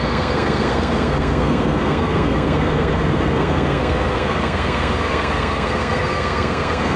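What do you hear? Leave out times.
Farm tractor engines running hard under load as they pull loaded trailers through deep mud.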